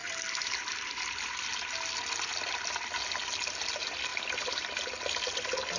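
Water running in a thin stream into a stainless steel pot, a steady splashing rush as the pot fills, which cuts off suddenly near the end.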